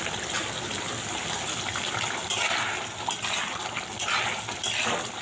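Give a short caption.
Fish curry sizzling in a metal kadai.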